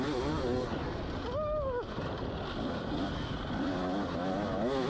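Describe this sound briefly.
2024 KTM 300 XC-W two-stroke single-cylinder dirt bike with an Akrapovic slip-on exhaust, ridden hard.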